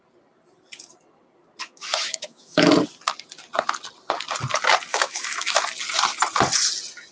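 Gloved hands tearing open a sealed hockey card box: a faint click, then a sharp rip about two and a half seconds in, followed by a busy run of crinkling, tearing and scraping of wrapper and cardboard.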